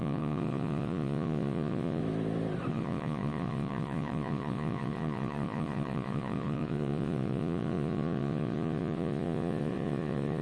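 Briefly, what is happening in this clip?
Motorcycle engine heard from a camera mounted on the bike, accelerating hard through the gears: the pitch rises in sweep after sweep.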